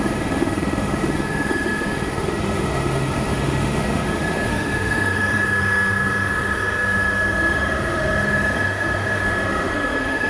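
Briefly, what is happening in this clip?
Helicopter engine and rotor noise heard inside the cabin, loud and steady, with a constant high whine over it, as the helicopter comes in to land.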